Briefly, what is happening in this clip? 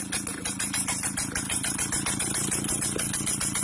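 Vespa scooter's small two-stroke single-cylinder engine idling, a fast, even run of firing pulses, its speed rising and falling slightly.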